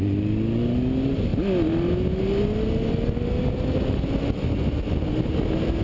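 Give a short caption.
Kawasaki motorcycle engine under way, its pitch rising as it accelerates.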